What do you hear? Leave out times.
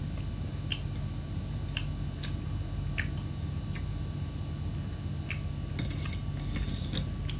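Close-miked chewing and biting of fried chicken and rice eaten by hand, with scattered small mouth clicks and smacks. A steady low hum runs underneath.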